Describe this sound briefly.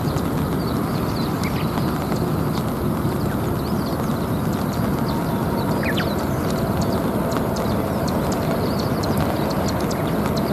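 Steady rush of rain and river water.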